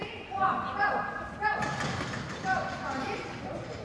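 Indistinct voices of people talking in a large indoor hall, with a sharp knock a little before the middle.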